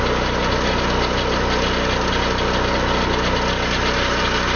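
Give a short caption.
Engine of a Turbo Sawmill Warrior swingblade sawmill running steadily and loud without a break.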